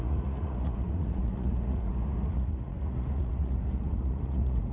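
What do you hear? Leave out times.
A stock 2002 Subaru WRX's turbocharged flat-four engine is heard from inside the cabin under hard racing, its revs rising and falling as it is driven on studded tires over ice, over a constant heavy low rumble.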